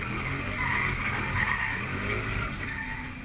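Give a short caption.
Ford Mustang GT's 4.6-litre V8 revving up and down hard, with tyres squealing in several long stretches as the car drifts, heard from inside the cabin.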